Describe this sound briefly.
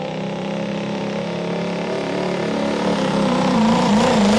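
Turbo diesel pickup engine running hard at high revs while pulling a weight-transfer sled.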